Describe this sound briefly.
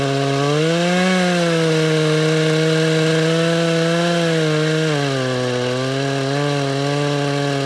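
Homelite 240 two-stroke chainsaw running at high throttle while cutting through a log, its engine note wavering up and down under load.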